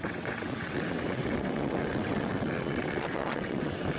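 Golf cart driving along a wet paved cart path, its running and tyre noise mixed with heavy wind noise on the microphone, with a short knock at the start and another about three seconds in.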